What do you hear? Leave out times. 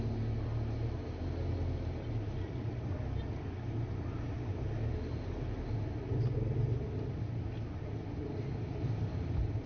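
Car cabin noise while driving: a steady low engine and road rumble.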